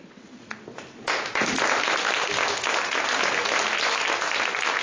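An audience applauding: dense clapping breaks out suddenly about a second in and keeps going.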